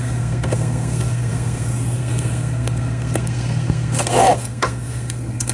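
Small clicks and scrapes of hands threading the upper thread through a Toyota Simple 10 sewing machine and its needle threader, with a short rasping scrape a little past four seconds in. A steady low hum runs underneath.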